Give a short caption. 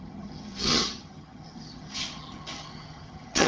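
Irregular knocks and scuffs from a mountain bike rear wheel with a 29x3 tyre being handled and set down.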